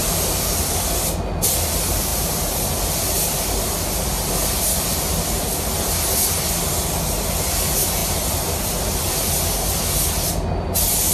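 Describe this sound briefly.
Compressed-air paint spray gun hissing in long passes as tinted sealer is sprayed onto a plastic bumper. The spray cuts off briefly several times between passes.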